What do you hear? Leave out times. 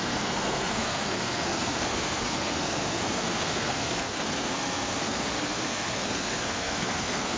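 Mountain waterfall, white water cascading down over boulders in a steady, unbroken rush.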